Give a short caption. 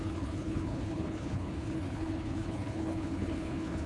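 Adtranz-Siemens A1 metro car standing at a platform with its doors open, giving off a steady hum with a held low tone.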